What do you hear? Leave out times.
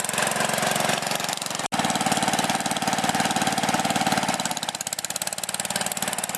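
Sears Suburban garden tractor engine running steadily under load while its front blade pushes dirt, the note dipping briefly a few times.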